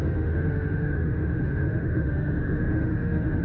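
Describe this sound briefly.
Ducati Monster S2R's air-cooled L-twin engine running on the move, a steady low rumble under road and wind noise on the wet road.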